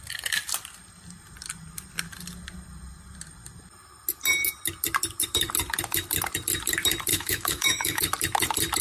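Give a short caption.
A raw egg being beaten on a ceramic plate with a metal utensil.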